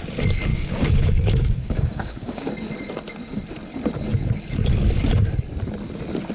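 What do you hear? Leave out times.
Giant Anthem mountain bike being ridden over rough trail: irregular rattles and knocks from the bike over the bumps, with uneven low rumbling from wind buffeting the chest-mounted camera's microphone.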